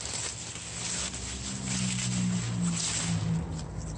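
A beetroot being pulled up by hand from loose soil: leaves and stems rustling with crackling as the root tears free, loudest in the middle. A low steady hum sounds underneath through the middle.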